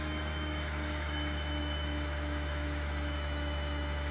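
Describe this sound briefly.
Fire engine motor running steadily at pumping speed while it fills a tanker with water from a hydrant: a low, even drone with a few faint steady whining tones above it, slowly growing a little louder.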